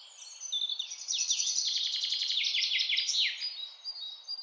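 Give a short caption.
Stock recording of birdsong: several birds chirping and trilling in quick repeated notes.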